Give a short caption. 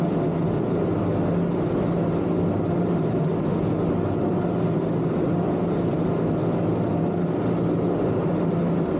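Twin Yamaha 250 outboard motors running at a steady speed, a constant hum with no change in pitch.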